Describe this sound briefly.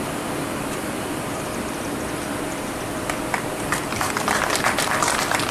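Steady outdoor hum of idling cars.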